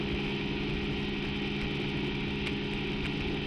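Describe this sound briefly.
A 150-horsepower outboard motor running steadily at speed while towing, its steady drone mixed with rushing wake water and wind on the microphone.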